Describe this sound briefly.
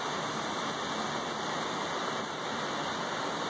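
Steady rain falling on a wet balcony table and railing, a dense even hiss.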